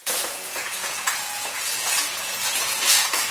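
A brief moment of near silence, then the background of a shop: a steady hum of room noise with a few light clicks and clatter.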